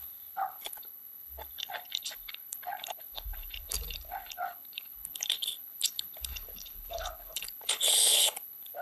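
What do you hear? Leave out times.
Eating snails cooked in coconut milk: about six loud sucking slurps as the meat is drawn out of the shells, with chewing and small clicks between them.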